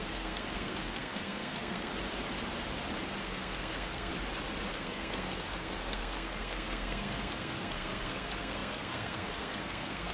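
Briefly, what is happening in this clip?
Mechanical watch movement ticking.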